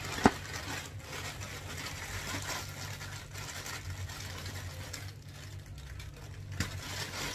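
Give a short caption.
Clear plastic packaging rustling and crinkling as it is handled and pulled open, with a few sharp snaps.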